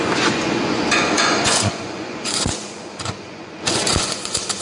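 Stick (arc) welding on steel plate: the arc strikes and crackles in short sputtering bursts, with several sharp pops and a rapid run of clicks near the end.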